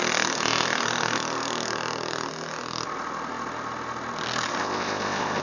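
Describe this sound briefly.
Sandpaper rustling and clicking as it is wound onto a drill press's split-shaft arbor.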